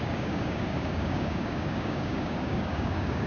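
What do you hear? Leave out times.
Steady rushing of flowing river water, an even hiss that does not rise or fall.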